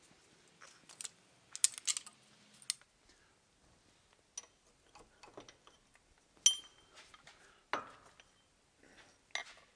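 Hand tools working on the driveshaft bolts under a lifted Jeep: scattered clicks and knocks of metal on metal, a quick run of clicks about one and a half seconds in and one sharp ringing clink about six and a half seconds in.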